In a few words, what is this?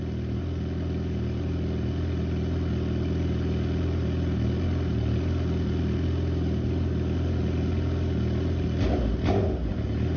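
motorcycle exhaust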